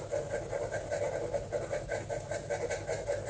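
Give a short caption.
Pencil shading on paper.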